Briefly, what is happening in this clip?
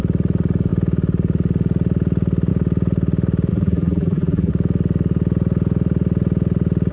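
Motocross dirt bike engine revving up and down under riding.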